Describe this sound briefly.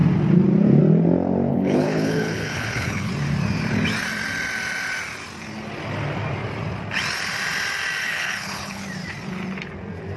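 Handheld electric power tools at work on metal.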